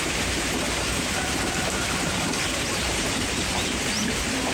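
Steady rain falling on persimmon tree foliage: an even hiss dotted with many small drop ticks.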